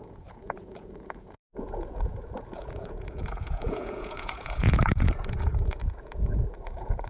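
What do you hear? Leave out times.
Muffled underwater water sounds heard through an action camera's waterproof housing.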